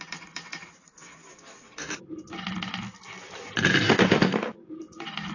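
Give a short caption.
Glass marbles rolling and clicking along a wooden track and knocking against other marbles on a wooden slope.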